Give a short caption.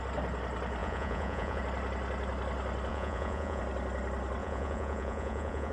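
2003 Mack RD688S dump truck's diesel engine running steadily while the hydraulic hoist raises the dump bed.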